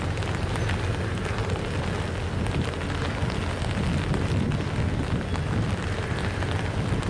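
Double-stack intermodal freight cars rolling slowly over a steel girder bridge: a steady low rumble with scattered small clicks from the wheels and rail.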